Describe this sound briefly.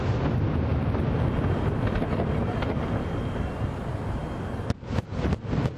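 Aerial fireworks shells bursting in quick succession, a loud, continuous booming rumble.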